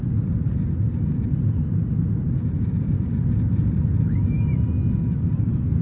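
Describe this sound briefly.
Steady low roar of a Boeing 737's engines and the rushing air heard inside the passenger cabin as the airliner climbs after takeoff.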